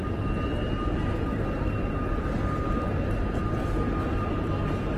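Railway station concourse ambience: a steady low rumble with a constant high-pitched whine running over it, and faint scattered clicks.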